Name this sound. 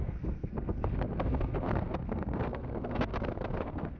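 wind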